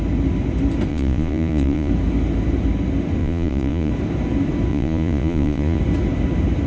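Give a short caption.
Airliner cabin noise in flight: the engines and rushing air making a loud, steady low drone, with a thin steady whine over it.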